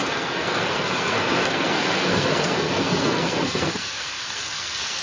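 Morning glory firework, a hand-held flame-and-spark torch, burning with a loud steady rushing hiss and a few crackles of sparks. About four seconds in the flame stage ends and the sound drops abruptly to a quieter hiss as it starts pouring out white smoke.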